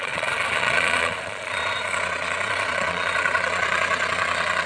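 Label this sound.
tractor engine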